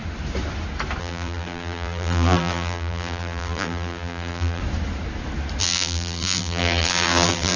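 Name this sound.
spray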